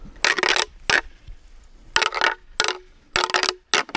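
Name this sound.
deer antlers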